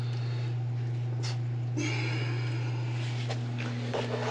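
A motor running with a steady low hum. A rustling, scraping noise joins it about two seconds in, and there is a knock near the end.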